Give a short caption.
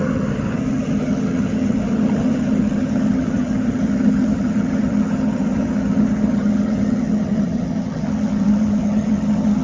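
Kawasaki Ninja 650's parallel-twin engine through an Arrow full-system exhaust, running at a steady high-rev cruise in sixth gear, its note drifting only slightly in pitch. Heavy wind rush on the microphone lies under it.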